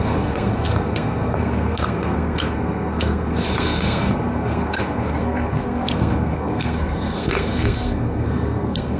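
Close-up mouth sounds of chewing a fresh strawberry: scattered wet clicks and smacks, with a brief hiss about three and a half seconds in.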